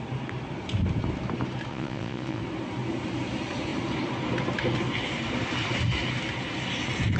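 Rain falling outside over a steady low hum, with a low bump about half a second in and louder low bumps near the end.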